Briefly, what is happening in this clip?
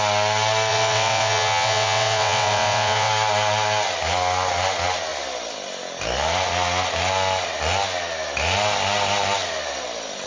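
Stihl 070 chainsaw's large two-stroke engine running at high revs as it cuts through a big bengkirai hardwood log.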